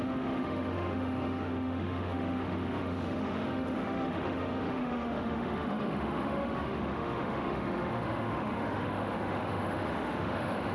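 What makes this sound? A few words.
work train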